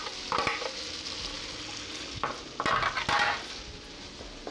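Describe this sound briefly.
Diced red onion hitting hot, foaming melted butter in a stainless steel pan and frying.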